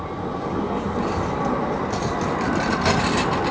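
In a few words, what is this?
tram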